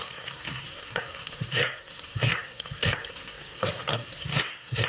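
Diced white onion frying in melted butter in a saucepan: a steady sizzle, with a sharp crackle or click about every half second to second.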